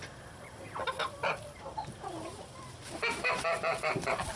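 Domestic geese calling: a few short honks, then a fast run of loud, repeated honks about three seconds in.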